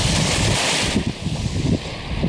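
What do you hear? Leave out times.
Small waves washing up on a sandy shore, with wind buffeting the microphone in uneven gusts.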